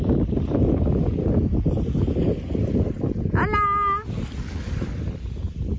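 Wind buffeting the microphone over the sound of surf. About two-thirds of the way in comes one short, high-pitched cry that rises at its start and then holds.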